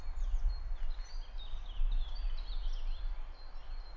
Marlotpad, Den Haag, Nederland - Bi9rd at the Marlot Park
Birds at the Marlot PArk. Recorded with a Tascam DR100-MK3
23 April, 13:31